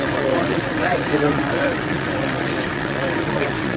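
Several voices talking and greeting over the steady low hum of an idling minibus engine.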